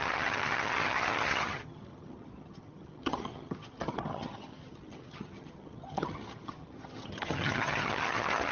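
Crowd applauding for about two seconds, then a short rally of a few sharp tennis-ball strikes off rackets, then applause again from about seven and a half seconds in.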